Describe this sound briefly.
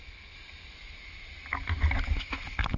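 Steady hiss of a shallow stream running over rock slabs, with scattered knocks and low thumps of footsteps and of the handheld camera being jostled.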